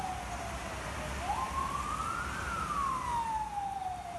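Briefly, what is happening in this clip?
Heavy toll-road traffic, trucks, buses and cars, rumbling steadily on wet asphalt.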